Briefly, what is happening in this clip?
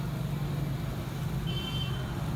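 Steady low rumble like an engine running. Over it come a few light scrapes and taps of a metal spatula spreading topping on a dosa on a flat griddle.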